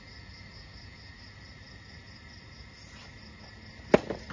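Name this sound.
tennis ball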